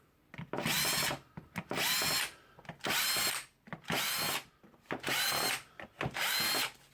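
Cordless drill-driver running in about six short bursts, each spinning up with a rising whine, as it backs out housing screws one after another.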